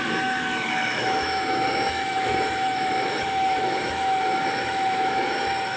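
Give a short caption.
Electrolux STK13 Power Speed 2-in-1 corded vacuum cleaner, its detachable handheld unit running and sucking along upholstery and a rug edge, with a steady high-pitched motor whine over the rush of air.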